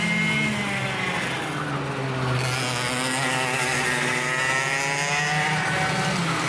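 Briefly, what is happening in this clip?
Go-kart engines on a track, several running at once, their pitch rising and falling again and again as the karts speed up and slow down.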